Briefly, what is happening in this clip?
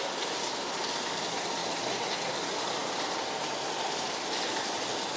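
A steady, even rushing hiss with a few faint short calls or chirps over it.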